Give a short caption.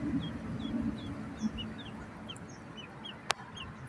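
A flock of ducklings peeping, many short high peeps overlapping throughout.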